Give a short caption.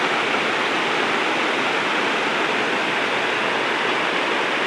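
Waterfall.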